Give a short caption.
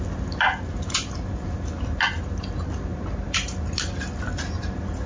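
Close-up eating sounds: chewing dry instant noodles, with scattered sharp clicks and taps of chopsticks against the plate, over a low steady hum.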